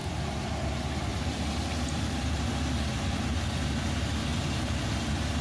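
Cassava pieces deep-frying in hot oil, sizzling steadily, under a steady low rumble.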